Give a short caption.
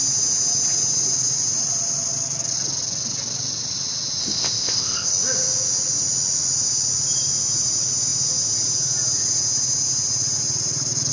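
Steady high-pitched insect chorus.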